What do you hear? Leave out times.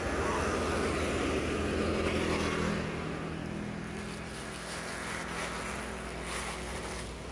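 Motor vehicle engine running nearby with a steady low hum.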